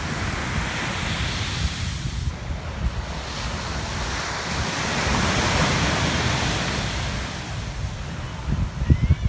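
Small waves breaking and washing up on a sandy beach, with wind buffeting the microphone. The surf swells louder around the middle, and a few strong gusts hit the microphone near the end.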